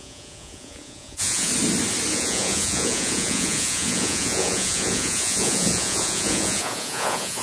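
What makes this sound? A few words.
spray gun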